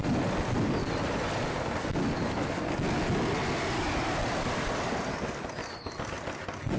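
A long string of firecrackers going off in a dense, unbroken, very loud crackle. It thins about five and a half seconds in, flares up once more in a last flurry, then dies away at the end.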